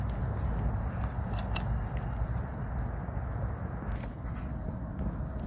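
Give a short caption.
Outdoor ambience.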